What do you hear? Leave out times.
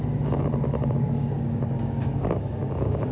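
ET122 diesel railcar running on the rails, heard from inside.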